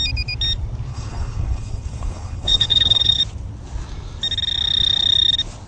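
Handheld metal-detector pinpointer beeping: a quick run of high beeps changing pitch near the start, then two steady high alert tones, the second longer, as it sounds off on a buried metal target.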